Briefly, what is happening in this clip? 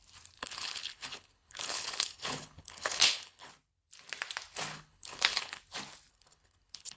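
Slime being stretched, squeezed and mixed with small plastic fuse beads and cut drinking-straw pieces, in irregular bursts with short pauses between them.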